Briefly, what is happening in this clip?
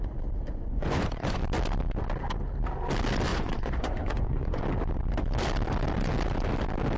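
Loud, distorted rumble of a road vehicle on the move.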